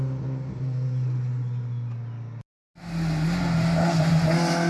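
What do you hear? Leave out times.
Historic competition car engines running hard as cars pass one after another, the first a Lancia Fulvia coupé's V4, with engine pitch rising on acceleration and dropping at gear changes and lifts.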